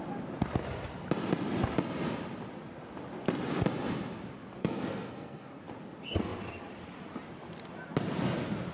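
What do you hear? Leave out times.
Aerial firework shells bursting overhead.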